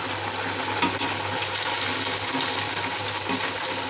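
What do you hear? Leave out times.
Sabudana tikkis deep-frying in hot oil in an iron kadai.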